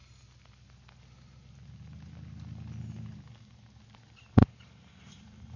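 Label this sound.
calf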